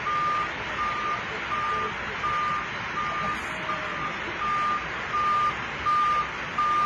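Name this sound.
reversing alarm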